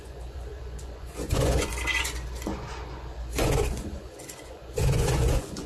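Budgerigar's wings fluttering and its feet scrabbling as it flies in and lands on a wooden nest box, in three short bursts, the last one the longest.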